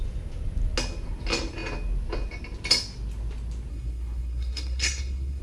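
Stainless steel bolts and washers clinking against a metal jack plate bracket as they are fitted by hand: a few scattered sharp metallic clinks, the loudest about two and a half seconds in, over a low rumble.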